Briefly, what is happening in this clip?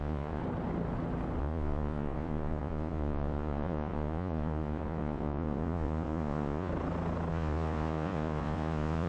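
Helicopter in flight carrying a loaded water bucket slung beneath it, its engine and rotors running steadily with a constant low hum.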